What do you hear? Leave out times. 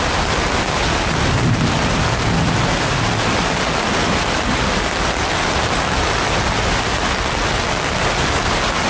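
Heavy rain pouring steadily onto broad banana leaves and palm fronds.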